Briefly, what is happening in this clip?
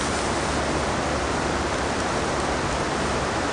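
A river rushing steadily: an even, unbroken hiss of flowing water. A few faint light clicks sit on top of it.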